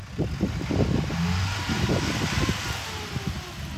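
A motor vehicle passing, its noise swelling about a second in and fading again near the end, over low knocks and rumble from the handheld microphone.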